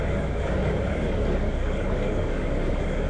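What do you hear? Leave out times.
Narrowboat hull pushing through thin canal ice: a steady crunching and crackling, with the boat's engine running low underneath.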